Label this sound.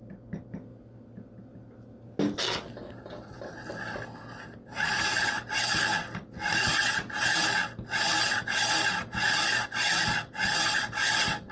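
linear bearing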